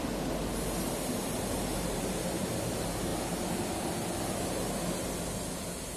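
A reverse-osmosis water plant running: the vertical multistage centrifugal pump's motor and the water pushed through it make a steady rushing hum with a low drone underneath, growing quieter near the end.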